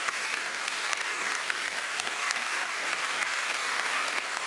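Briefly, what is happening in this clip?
Audience applauding steadily at an even level.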